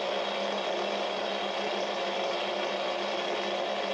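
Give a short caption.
A small electric motor running steadily and unbroken, with a few fixed tones in its hum.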